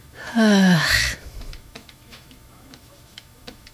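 A woman's voiced sigh, falling in pitch and lasting about a second, about half a second in. Faint scattered clicks follow.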